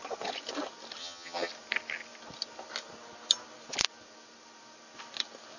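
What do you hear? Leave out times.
Irregular metallic clicks, clinks and taps of a screwdriver and other hand tools working the bolt of a bridge rectifier on a battery charger's sheet-metal case.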